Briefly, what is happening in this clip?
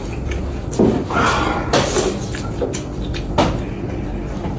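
Chopsticks clicking against porcelain bowls and plates as noodles and meat are served and eaten. A few sharp clinks.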